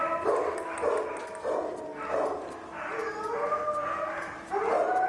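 Alaskan malamute vocalising: a run of short pitched calls that bend up and down, each about half a second apart, then one long held call that rises and levels off, starting about four seconds in.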